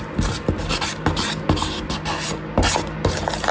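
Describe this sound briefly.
Homemade slime of shampoo and baking soda being stirred and folded with a silicone spatula in a plastic tub: continuous wet squishing and crackling.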